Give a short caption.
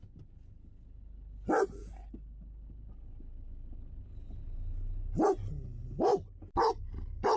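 German shepherd barking inside a car.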